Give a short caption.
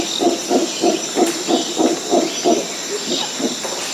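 Gibbons calling: two loud hooting calls.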